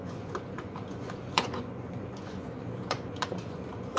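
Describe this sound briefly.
Small plastic clicks and taps at irregular intervals as RJ45 data modules are handled and pressed into a Legrand trunking mounting frame.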